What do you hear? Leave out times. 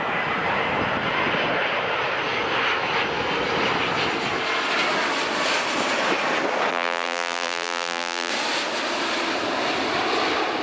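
Airbus A330 twin-jet airliner on final approach passing low overhead.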